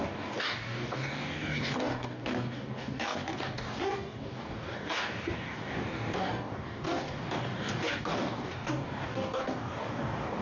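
Skateboards on a concrete sidewalk: wheels rolling with a steady low rumble, and a string of sharp clacks, about a dozen and a half, as boards are popped, land and slap the ground during trick attempts.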